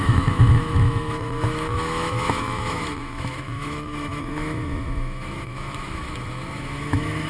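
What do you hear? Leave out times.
Ski-Doo Summit snowmobile's two-stroke engine running under load through deep powder, its pitch rising and falling with the throttle.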